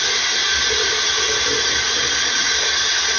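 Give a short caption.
Water tap running steadily into a bathroom sink while the face is rinsed with handfuls of water.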